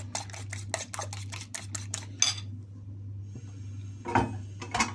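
Eggs being beaten in a bowl with a utensil: quick rhythmic clinks, about four to five a second, that stop about two and a half seconds in, followed by a couple of separate knocks near the end.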